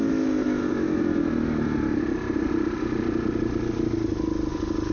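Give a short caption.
Motorcycle engine running on board as the bike is ridden.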